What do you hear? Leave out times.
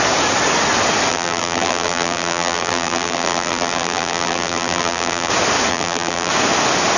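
The Dzhur-Dzhur waterfall pouring onto rocks: a steady, unbroken rush of falling water.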